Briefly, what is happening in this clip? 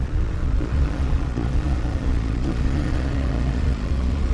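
Husqvarna Nuda 900's parallel-twin engine pulling hard through the gears.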